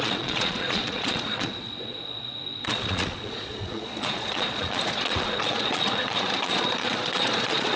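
Ghost Robotics Vision 60 quadruped robot walking on concrete: a quick, even run of clicking footfalls, about three to four a second, over a steady high-pitched whine. Both drop away for about a second near two seconds in, then resume.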